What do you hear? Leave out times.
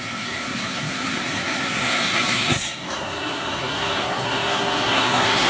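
Automatic buffing machine running, its rotating wheel polishing a stainless steel tea kettle pressed against it by a robot arm: a loud, steady rushing noise with a low hum under it, changing in character several times.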